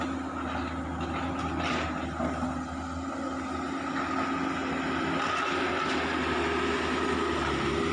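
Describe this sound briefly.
Hydraulic excavators' diesel engines running under working load, their pitch wavering as the hydraulics work, with a few sharp knocks.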